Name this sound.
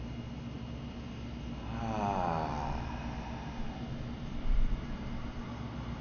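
sigh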